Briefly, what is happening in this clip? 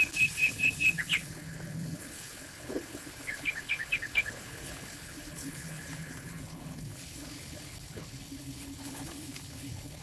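Boneless chicken thighs sizzling in oil and margarine in a grill pan.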